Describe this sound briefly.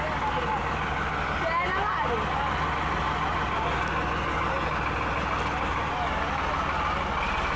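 Standard 345 tractor's diesel engine running steadily while the tractor sits stuck in mud, with voices over it.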